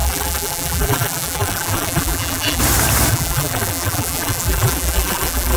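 Battered fritters of kinpira burdock and small shrimp deep-frying in hot oil: a steady sizzle of bubbling oil, with a couple of light clicks around the middle.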